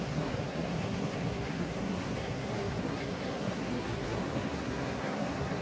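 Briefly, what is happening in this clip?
Fast mountain stream rushing over rocks and rapids.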